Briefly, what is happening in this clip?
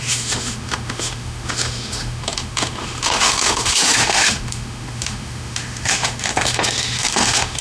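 Funko Pop packaging being handled as the vinyl figure is taken out: a cardboard insert and a clear plastic bag rustle and crinkle in irregular bursts.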